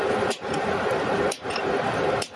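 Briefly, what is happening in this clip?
Hammer blows on a hand-held chisel cutting radial gill lines into a hot wrought iron disc on the anvil, forming the underside of a forged mushroom cap. A few scattered strikes come first.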